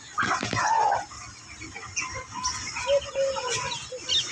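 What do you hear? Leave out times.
Chickens clucking faintly.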